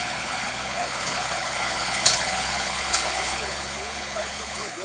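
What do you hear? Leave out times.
Kubota compact tractor's diesel engine running steadily under load as its front blade pushes and levels loose soil.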